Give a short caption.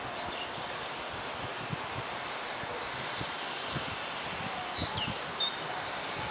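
Outdoor background noise with birds chirping now and then.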